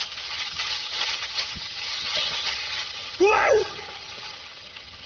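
Whole garlic bulb sizzling and crackling on a hot plate as chili sauce is brushed over it. The sizzle stops shortly before the end, and a brief voiced sound cuts in about three seconds in.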